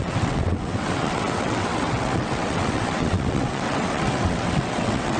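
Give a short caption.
FlowRider surf simulator's pumped sheet of water rushing steadily and loudly over its padded surface, with wind buffeting the microphone.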